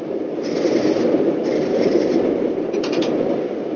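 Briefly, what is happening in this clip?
Hand hammer striking a red-hot pattern-welded sword bar on a steel anvil, heard as quick runs of sharp clicks over a steady low rumble, with two short hissing passages in between.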